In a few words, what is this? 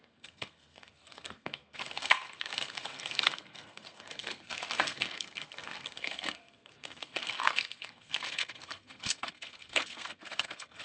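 plastic bag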